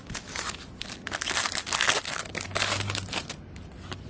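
Foil trading-card pack wrapper crinkling and tearing as it is opened by hand: a run of irregular crackles that stops a little before the end.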